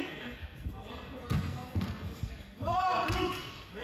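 A football being kicked on an indoor pitch, with two sharp thuds about a second and a half and three and a half seconds in. Players' shouted calls come at the start and again around three seconds.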